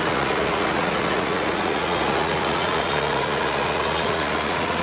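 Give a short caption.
Kubota M6040SU tractor's diesel engine running steadily under load as the tractor pushes mud with its front blade.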